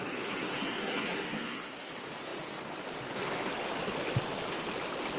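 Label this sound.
stream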